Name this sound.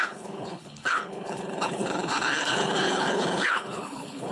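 dog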